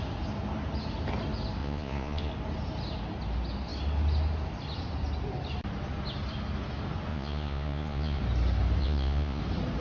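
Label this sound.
birds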